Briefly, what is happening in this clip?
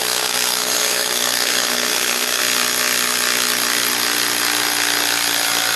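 Hilti cordless 1/4-inch hex impact driver hammering steadily in reverse, backing a lag screw out of a wooden log through a socket.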